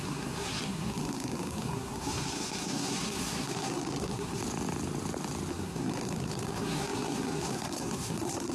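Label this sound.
cat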